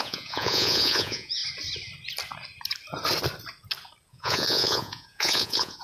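Tender palmyra fruit (ice apple, nungu) being eaten close to the microphone: wet bites, sucking at the soft jelly and chewing, in short spells about once a second.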